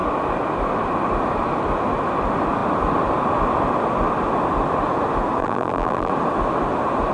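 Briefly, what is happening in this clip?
Steady rush of surf and shallow sea water, with wind buffeting the microphone in low irregular gusts.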